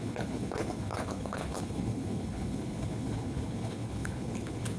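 Indian Spitz barking: four short, sharp barks in quick succession within the first two seconds, over a steady low background rumble.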